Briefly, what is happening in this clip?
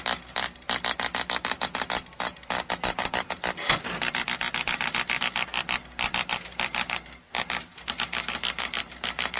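Dot matrix printer printing: a fast, even rasp of print-head pin strikes that runs on steadily, broken by a few short pauses.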